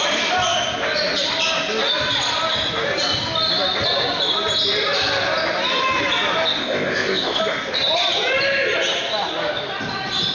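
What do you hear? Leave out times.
Basketball game in a gym: indistinct voices of players and spectators calling out over one another, with a basketball bouncing on the hardwood floor, all echoing in the large hall.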